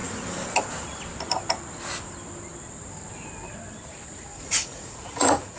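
Hand-tool work on a motorcycle's front brake caliper during brake bleeding. A few light metallic clicks come in the first half, then near the end a run of sharp taps about two and a half a second, over a faint steady high whine.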